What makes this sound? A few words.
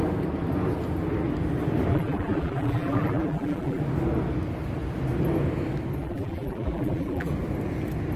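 outdoor ambience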